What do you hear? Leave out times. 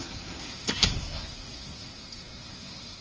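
A few soft low thumps and scuffing rustles.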